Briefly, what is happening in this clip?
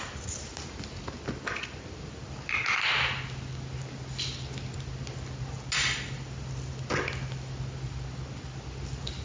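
Hands handling a glossy vinyl M&M-character zippered pouch.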